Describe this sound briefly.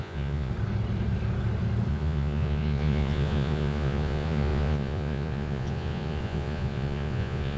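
Diesel engines of fishing boats running as they head out of the harbour.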